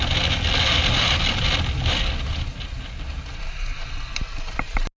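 Motorcycle running on the road with heavy wind rumble on the helmet-camera microphone. Near the end the bike runs off into roadside grass, with a few sharp clicks, and the sound cuts off suddenly.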